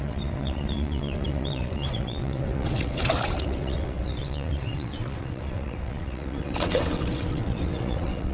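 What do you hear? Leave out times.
Hooked crucian carp thrashing at the surface of shallow, reedy water while being played.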